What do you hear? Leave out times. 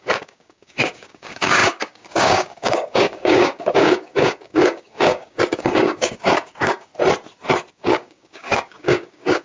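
Frozen shaved-ice chunks coated in matcha powder being bitten and chewed.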